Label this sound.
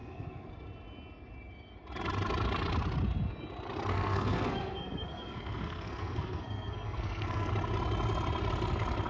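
diesel locomotive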